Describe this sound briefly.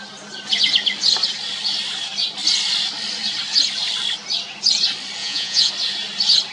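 Small birds chirping continuously, a dense run of quick high-pitched chirps and twitters.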